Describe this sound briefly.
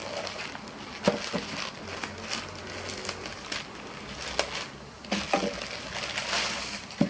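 Unpacking by hand: metal shears clicking and knocking, with bubble wrap and plastic film rustling and crinkling as they are cut and pulled off a coil of cables. Many sharp clicks are scattered through the rustling.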